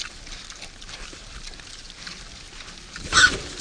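Wild boars feeding, with a steady scatter of small crunching, chewing clicks. About three seconds in, one boar gives a short, loud call.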